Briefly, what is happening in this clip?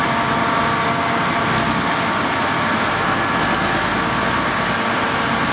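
Heavy diesel engines of off-road AEC Mercury dump trucks and a steel-wheeled compactor running steadily on an earthworks site.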